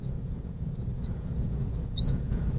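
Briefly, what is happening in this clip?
Marker squeaking and ticking on a glass lightboard as words are written: short high squeaks scattered through, over a steady low hum.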